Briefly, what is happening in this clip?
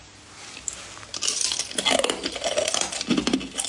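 Close-miked crunching of hard ice being chewed.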